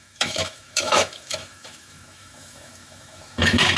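A metal spoon scraping and knocking against a pot while chicken masala is stirred: a few short scrapes in the first second and a half, a quiet pause, then more clatter near the end.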